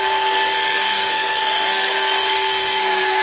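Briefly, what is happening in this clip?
Festool Shinex rotary polisher running steadily at constant speed with a foam pad on car paint: a continuous motor hum over a soft hiss, during the first polishing pass with a polishing compound to take holograms out of soft black lacquer.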